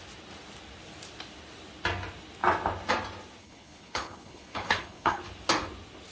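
A steel four-link suspension bracket being fitted by hand against the truck's frame rail: a run of about eight metal clunks and knocks over the middle few seconds.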